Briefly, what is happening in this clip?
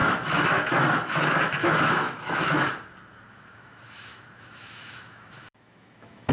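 A corded random orbital sander running steadily on an oak tabletop.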